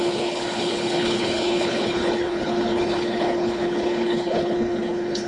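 Table saw running unloaded with a steady, unchanging hum and whine just after finishing a rip cut through a cedar slab.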